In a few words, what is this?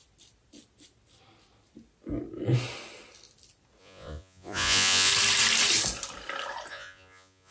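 water tap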